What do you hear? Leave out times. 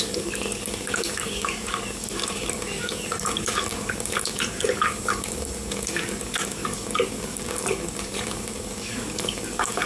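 A thin trickle of water from a kitchen faucet falling into a stainless steel sink, heard as irregular drips and small splashes, over a faint steady hum.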